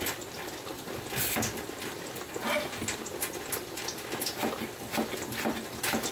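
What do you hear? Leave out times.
Kitchen utensils and dishes clicking and knocking irregularly.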